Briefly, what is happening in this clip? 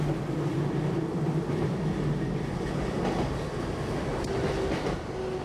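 Cabin running sound of a JR East E233-1000 series electric train: wheels clacking over rail joints under a steady hum from its Mitsubishi IGBT-VVVF inverter and traction motors.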